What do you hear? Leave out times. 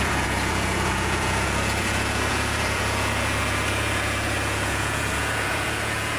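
Maybach HL 120 V12 petrol engine of a Panzer IV Ausf. H tank running steadily as the tank drives away, its note slowly fading.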